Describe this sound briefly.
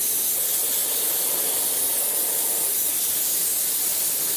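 Dry ice blaster nozzle blasting a car's undercarriage.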